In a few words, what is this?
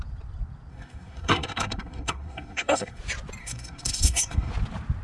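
wrench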